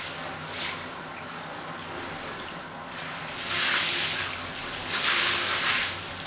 Sound effects > Objects / House appliances
Recorded that sound by myself with Recorder - H1 Essential